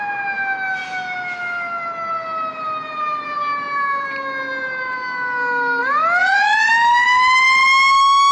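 Fire engine siren wailing as the engine approaches. Its pitch slides slowly down, then about six seconds in it climbs again, much louder, and starts to fall near the end.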